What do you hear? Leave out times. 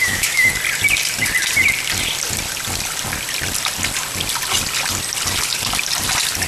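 A dog lapping and splashing in shallow muddy pond water.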